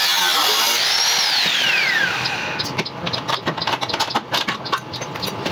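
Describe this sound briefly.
Electric hand drill boring through an aluminium gate frame to make the lock-cylinder hole.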